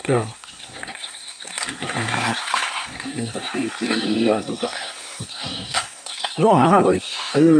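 Men's voices talking and calling out in short bursts, with a steady high-pitched hum behind.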